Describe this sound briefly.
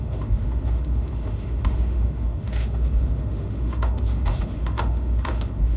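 Screwdriver turning the screw on a metal mounting bracket that clamps a glycol pump to its motor.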